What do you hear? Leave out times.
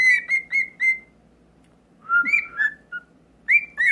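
Male cockatiels singing: short whistled phrases with pauses between them, many breaking into quick runs of short repeated notes.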